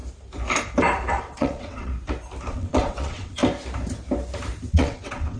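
Manual screwdriver driving a stainless steel screw into a wooden cabinet door: irregular light clicks and knocks.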